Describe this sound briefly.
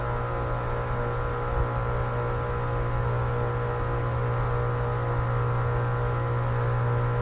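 2010 Tempstar 3-ton heat pump outdoor unit running: a steady low hum with several fainter steady higher tones above it.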